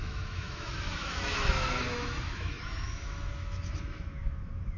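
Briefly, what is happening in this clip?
Electric motor and propeller of an E-flite P-51 Mustang 1.2 m RC plane making a low pass.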